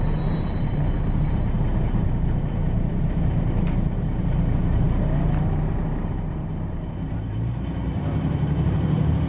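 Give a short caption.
Articulated city bus running under way, heard from inside the passenger cabin: a steady low engine and driveline drone over road noise.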